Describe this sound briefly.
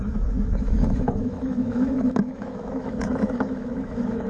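Wind buffeting an action camera's microphone on a bicycle ridden at speed, with steady tyre rumble over grass and mud and a few sharp clicks and rattles from the bike.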